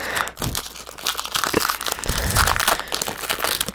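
Foil wrapper of a Pokémon trading card booster pack crinkling and crackling irregularly as hands pull it open.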